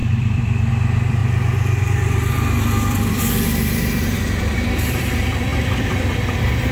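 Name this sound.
freight train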